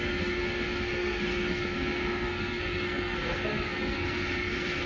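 Large LPG tanker's engines and machinery: a steady low rumble with one constant hum over it.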